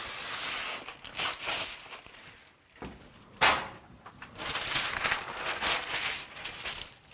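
Parchment paper rustling and crinkling as it is spread and smoothed over a cookie sheet by hand, in a string of separate swishes.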